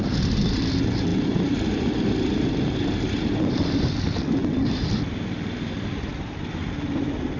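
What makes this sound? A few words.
power sled engine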